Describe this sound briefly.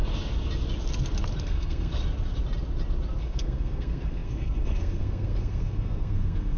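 Steady low road and engine rumble heard inside a car driving on a highway.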